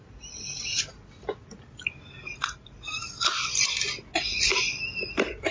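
A person chewing fruit close to the microphone: irregular wet crunches and mouth clicks.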